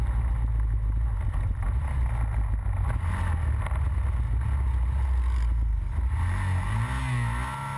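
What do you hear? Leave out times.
Honda Rancher ATV's single-cylinder four-stroke engine running at riding speed, with heavy wind rumble on the microphone.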